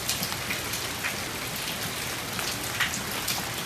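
Rain falling steadily: an even hiss with scattered sharp ticks of single drops.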